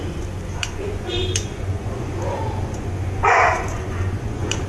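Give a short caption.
A dog barking: about six single barks at irregular intervals, with a few faint clicks between them.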